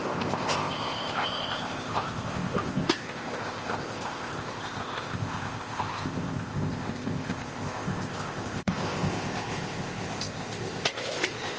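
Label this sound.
traffic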